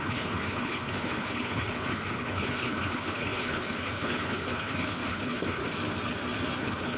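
Ribbon mixer running with a batch of coconut-shell charcoal briquette mix in its trough: a steady, even machine noise with a faint hum. There is one small knock a little past halfway.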